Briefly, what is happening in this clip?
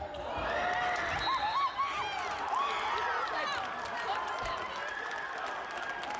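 Basketball being bounced and sneakers squeaking on a hardwood gym court, under crowd voices.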